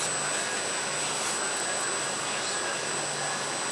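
Steady rushing noise of a commercial kitchen's ventilation fan, with a faint thin high whine running under it.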